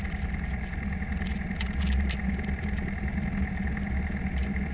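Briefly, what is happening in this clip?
Piper PA-28 Cherokee's piston engine and propeller running steadily at low power while the aircraft taxis after landing, a constant low drone heard inside the cabin, with a few faint clicks.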